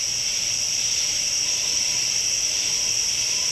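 Steady, high-pitched hiss with no speech, unbroken and even in level. A faint steady tone joins it about one and a half seconds in.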